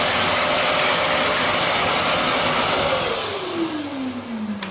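Homemade gypsum-board grooving tool built on an angle grinder, running loud with a vacuum dust hose on it; about three seconds in it is switched off and winds down with a falling whine, while the vacuum's noise stays on underneath.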